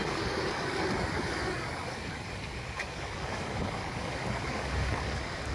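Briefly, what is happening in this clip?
Kubota M6040SU tractor's diesel engine working as its front blade pushes dirt, mixed with passing road traffic.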